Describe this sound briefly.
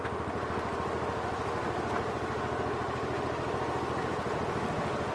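Yamaha Rhino side-by-side's engine running steadily at low speed, heard from the seat.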